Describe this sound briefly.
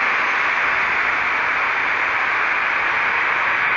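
Steady, loud hiss-like noise that does not change, with no words heard.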